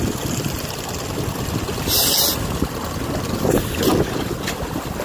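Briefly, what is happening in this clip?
Wind buffeting the microphone over choppy water.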